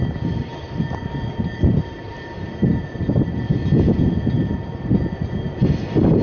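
Freight train rolling past, its wheels and cars knocking and clanking irregularly under a steady high-pitched ringing tone. It grows louder about six seconds in.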